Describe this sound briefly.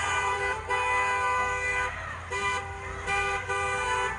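Car horns honking in a run of long held blasts broken by short gaps, over a steady low rumble.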